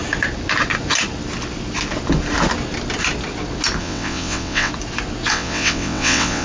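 Grendel P12 pistol's slide being worked on its plastic frame during reassembly, making irregular light clicks and clacks of steel against polymer.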